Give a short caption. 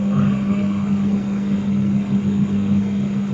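Steady low hum over faint background hiss: room tone with a constant electrical or fan hum.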